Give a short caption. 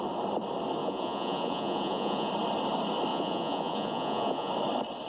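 Crowd noise.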